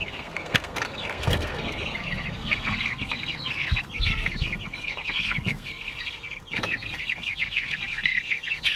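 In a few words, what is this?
chickens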